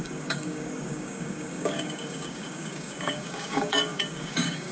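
A few light metallic clicks and clinks as hands handle the steel launch rail and the igniter clip leads at the base of a high-power rocket. The sharpest click comes about four seconds in.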